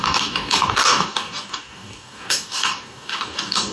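Thin plastic cup crackling and clicking as it is handled and poked with a pencil point to make a hole in it: a string of irregular sharp clicks, the loudest about a second in.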